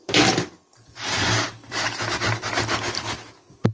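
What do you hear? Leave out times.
Plastic food containers and a lid being handled: several irregular rubbing and scraping bursts.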